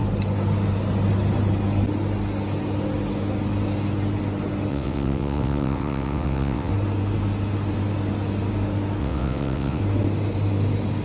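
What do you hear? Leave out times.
Steady low machinery hum: a constant droning tone with fainter overtones above it, over an even background hiss.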